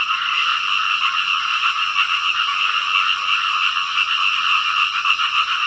Zhonggua Rd., Puli Township, Nantou County - Frogs chirping
Frogs chirping, Early morning
Zoom H2n MS+XY